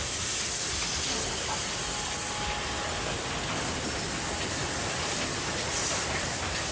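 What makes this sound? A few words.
steam locomotive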